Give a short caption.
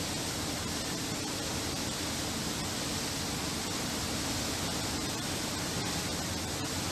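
Loud, steady rushing of a boat's churning wake and propeller wash, with a low engine drone underneath.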